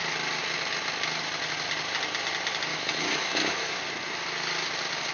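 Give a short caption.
1970 Snapper riding mower's 4 hp single-cylinder engine running continuously, rising and falling in loudness as it drives.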